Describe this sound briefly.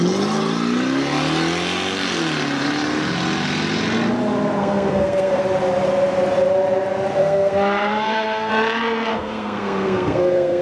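Performance-car engines revving hard in turn, the pitch swinging up and down.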